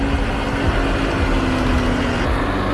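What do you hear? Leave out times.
Heavy-haulage truck's diesel engine running steadily with a low rumble.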